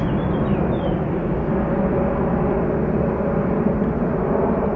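Boeing 747-8 freighter's four GEnx turbofans giving a steady, unbroken jet roar as it climbs away after takeoff.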